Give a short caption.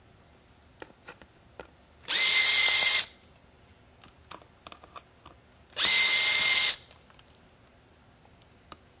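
A power screwdriver backing out six Phillips head screws.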